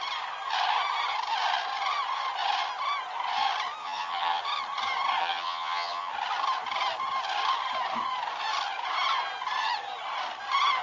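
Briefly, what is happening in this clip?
A flock of common cranes calling in flight, many loud trumpeting calls overlapping without a break.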